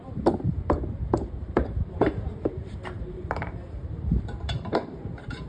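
Metal hand tool striking a motorcycle alloy wheel and tyre: sharp clinking knocks, about two a second, as a new tyre is worked onto the rim.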